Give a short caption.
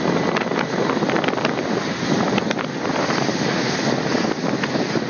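Steady rush of wind buffeting the microphone over churning water and spray from a boat's foaming wake at speed.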